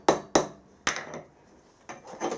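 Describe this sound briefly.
Workpiece being set in a milling-machine vice.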